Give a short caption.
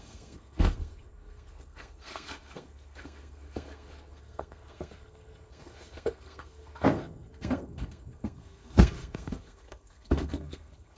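Cardboard boxes being handled and shifted, with scraping and rustling and several sharp thumps of heavy bound books and magazines being set down.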